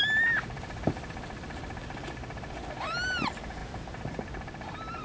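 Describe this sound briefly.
A cat meowing, high-pitched.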